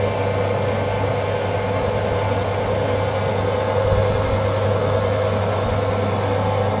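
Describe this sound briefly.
Electric stand mixer running steadily on slow speed, its whisk beating meringue in a steel bowl to break up the large air bubbles and smooth it.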